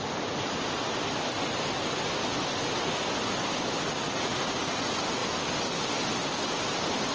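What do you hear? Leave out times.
Water rushing through the open gates of a river barrage.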